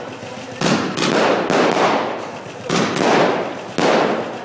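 Aerial fireworks bursting overhead: about seven sharp bangs in irregular bunches, each dying away over about a second.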